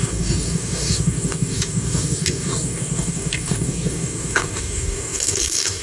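Crackling crunch of crispy fried pork skin being bitten about five and a half seconds in, after a few small clicks of food being handled, over a low steady rumble.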